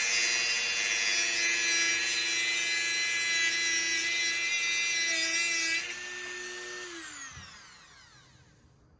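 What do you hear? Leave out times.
Handheld rotary tool with an abrasive cutoff wheel running at high speed and grinding through the excess end of a pocket knife's blade pin, a steady whine with harsh grinding hiss.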